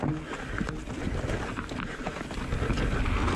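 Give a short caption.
Mountain bike descending a rocky forest trail: tyres rolling and crunching over dirt and stones, with the bike rattling and clunking over the bumps and a steady low rumble of wind on the microphone.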